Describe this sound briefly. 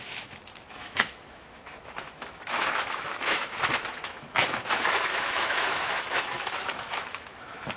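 Plastic packaging crinkling and rustling in several bursts as it is handled, with a few sharp clicks between them.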